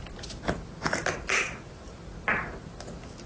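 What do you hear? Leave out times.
Glossy slime and its plastic container handled by hand: scattered sticky clicks, crackles and small pops.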